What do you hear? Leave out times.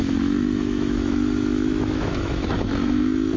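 Supermoto motorcycle engine running at steady throttle while the bike is ridden in a wheelie, its pitch held with slight wavering.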